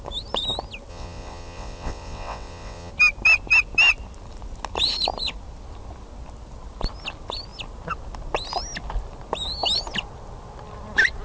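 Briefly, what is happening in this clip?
Ospreys at the nest calling while a fish is torn and fed to the chicks: scattered short, high chirping whistles.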